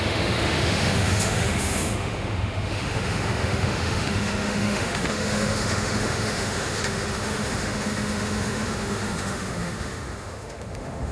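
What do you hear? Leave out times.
A rotary snowplow's engine runs steadily while cars, a bus and trucks pass close by on the snowy road.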